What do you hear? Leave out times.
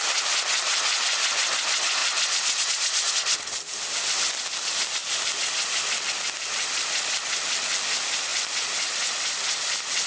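Nico Spirit Sun firework wheel spinning, its burning drivers giving a loud steady hiss.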